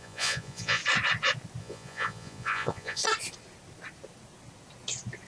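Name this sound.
dog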